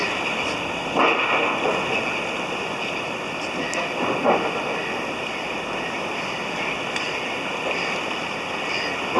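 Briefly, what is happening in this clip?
Steady rush of water from a river's falls, with a few sharp knocks.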